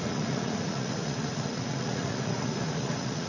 Pacific Heights, San Francisco, CA, USA - burning up!
A recording of a old heater, dank grubby basement/inlaw apt. low heating ducts everywhere... the film "Brazil"/ small space/ iphone app/ getting ready to leave for school/ inside the actual unit vent close to flames.
26 September 2012